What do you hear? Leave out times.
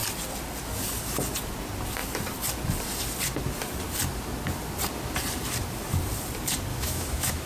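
Gritty cloud slime being squished and poked by hand, giving soft, irregular crackling clicks and pops with a slushy sound.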